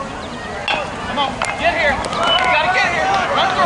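A baseball bat hits a pitched ball with one sharp crack about a second in. Spectators then break into overlapping shouting and cheering.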